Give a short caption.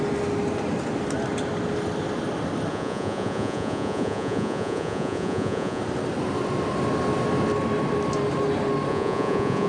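Cabin noise of an Airbus A319 in flight: a steady roar of airflow and engines under a droning engine hum whose pitch shifts slightly up and down a few times.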